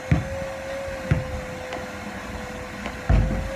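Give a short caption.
A vacuum cleaner running steadily with a constant whine, over a basketball bouncing on the pavement and hitting the hoop: about a dozen thumps and bangs at uneven intervals, three of them heavier.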